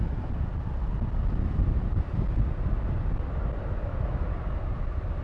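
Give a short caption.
Steady low rumble of a Boeing 747-400's four turbofan engines at climb power as the jumbo jet climbs away.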